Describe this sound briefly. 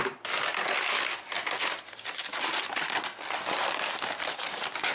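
Stiff brown paper takeaway bag and its paper receipt being handled and opened: loud crinkling and rustling of paper in two long stretches.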